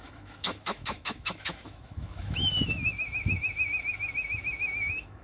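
A pigeon keeper's whistle: a short higher note, then a thin warbling tone held for about two and a half seconds that stops sharply about 5 s in. About a second in, a quick run of about seven sharp claps comes first.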